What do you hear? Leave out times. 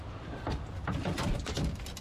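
Irregular knocks, thumps and clatters as a red drum and a landing net are handled on a fiberglass boat deck: the fish being pulled from the net and the net frame knocking on the deck.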